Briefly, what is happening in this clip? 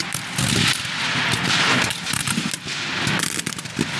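Reenactors' black-powder muskets firing blanks in a ragged fusillade.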